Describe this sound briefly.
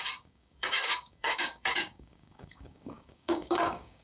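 Metal chopsticks scraping and knocking rice off a plastic lunchbox tray into a metal tray of stew. It makes a run of short, separate scrapes and clinks.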